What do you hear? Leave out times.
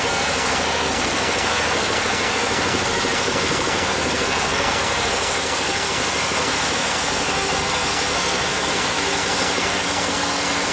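Band sawmill running steadily, its blade sawing lengthwise through a large Agathis (damar) log.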